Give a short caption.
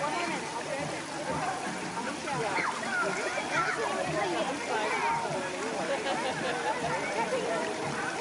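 Crowd of children and adults talking and shouting over one another in a swimming pool, with water splashing and sloshing.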